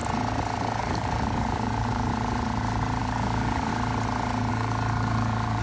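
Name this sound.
outboard motor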